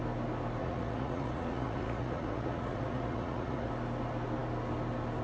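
Steady low hum with a few constant low tones over faint room noise, and a short hiss near the end.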